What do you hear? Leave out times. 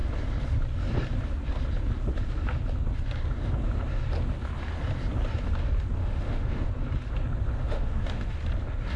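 Mountain bike ridden over rough trail: wind rushes over the microphone in a steady low rumble, with many short rattles and knocks from the bike running over the ground.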